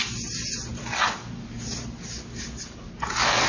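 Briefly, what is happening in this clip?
Hands scooping and squeezing fine baking soda powder in a plastic tray: soft, gritty crunching and sifting rustles in irregular bursts.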